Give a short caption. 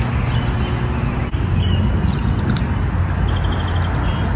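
Outdoor ambience.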